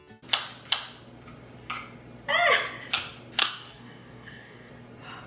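Kitchen knife chopping an onion on a cutting board: about five sharp, irregularly spaced chops. A short voiced exclamation comes about halfway through, over a low steady hum.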